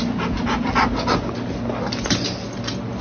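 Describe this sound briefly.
Rottweiler panting steadily and rhythmically, open-mouthed: she is hot after activity.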